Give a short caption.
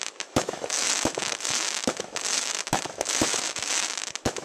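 Fireworks going off: a dense run of sharp bangs over a continuous crackling hiss from gold crackle-star bursts.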